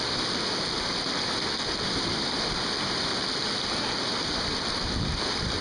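Whitewater rapid rushing steadily, a loud continuous roar of churning river water.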